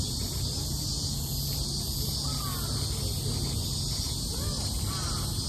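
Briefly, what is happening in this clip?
Outdoor summer ambience: a steady high insect drone over a low rumble.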